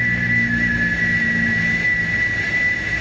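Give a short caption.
A high, two-toned whistle blown by mouth on a small handheld instrument, held in four long steady notes with short breath breaks between them.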